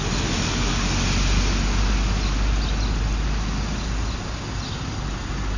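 Steady low background rumble of distant road traffic.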